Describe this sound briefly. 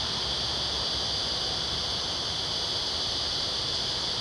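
Carniolan honeybees buzzing around an open hive, over a steady high-pitched hiss.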